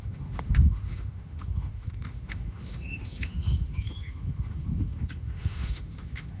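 Close-up chewing and crunching of a mouthful of raw leafy greens, with many small sharp crunches and one louder crunch about half a second in.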